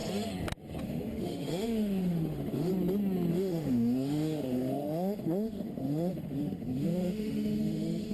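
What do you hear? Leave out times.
Dirt bike engine heard from a helmet-mounted camera, revving up and down hard through the gears.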